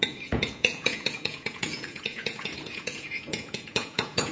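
Metal fork beating a raw egg in a ceramic bowl: quick, uneven clinks of the tines against the bowl, a few a second.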